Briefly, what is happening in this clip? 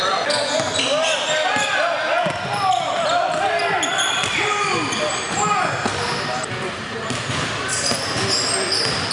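Basketball game in a gymnasium: a ball bouncing on the hardwood court, with players and spectators talking and calling out throughout, echoing in the hall.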